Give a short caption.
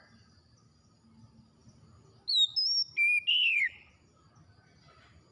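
Oriental magpie-robin singing.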